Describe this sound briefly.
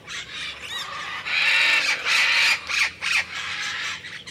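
Cockatoos squawking and chattering continuously, many short calls overlapping with no break, over a faint steady low hum.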